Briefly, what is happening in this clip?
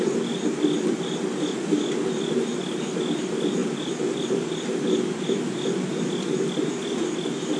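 Steady rainfall with an insect chirping over it in a fast, even, unbroken pulse, high-pitched and continuous.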